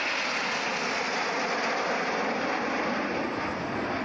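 Steady jet roar of a formation of BAe Hawk jet trainers flying past overhead.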